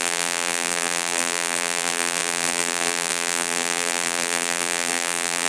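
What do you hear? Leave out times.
Small waterfall pouring into a rock pool: a steady, even rush of falling water that does not change.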